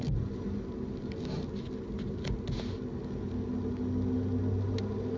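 BNSF intermodal freight train passing: a steady low rumble of the cars rolling on the track. A sharp clank comes about a third of a second in, with fainter clicks later, and a low hum grows a little louder near the end.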